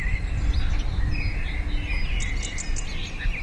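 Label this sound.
birds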